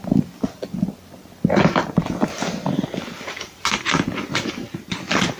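Handling noise from a camera being moved and repositioned by hand: irregular rustling and scraping with several sharp clicks and knocks, starting about one and a half seconds in.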